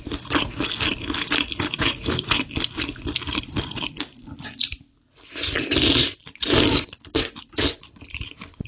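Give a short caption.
Close-miked eating: chewing and crunching of spicy braised chicken feet and glass noodles, with wet mouth smacks, broken by a few louder slurping bursts of noodles and broth.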